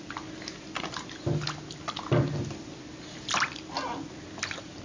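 Small wet splashes, drips and taps as a toddler's hands paddle in water in a stainless steel dog bowl, in scattered irregular bursts with the loudest about three and a half seconds in.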